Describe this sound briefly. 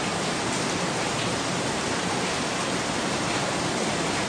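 Steady background hiss, with faint strokes of a marker drawing on a whiteboard.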